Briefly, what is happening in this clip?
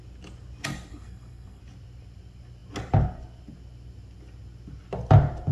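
A few short clicks and knocks of hand handling around the engine bay.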